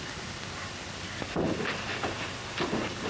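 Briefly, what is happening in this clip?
Punches in a film fistfight.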